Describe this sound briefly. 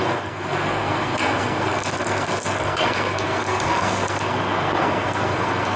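Stuffed paratha frying in oil on a hot tawa, a steady sizzle, with several short clicks and scrapes of a steel spatula against the pan.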